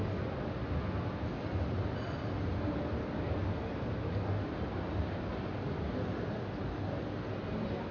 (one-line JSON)
{"title": "Stadtkern, Essen, Deutschland - essen, shopping mall, fountain", "date": "2014-04-04 13:50:00", "description": "Inside the shopping mall Limbecker Platz. The sound of people, the rolling staircase and a fountain that is located in the centre of the architecture.\nIm Einkaufszentrum Limbecker Platz. Der Klang von Menschen, Rolltreppen und einer Wasserfontäne aus einem Brunnen inmitten der Architektur.\nProjekt - Stadtklang//: Hörorte - topographic field recordings and social ambiences", "latitude": "51.46", "longitude": "7.01", "altitude": "77", "timezone": "Europe/Berlin"}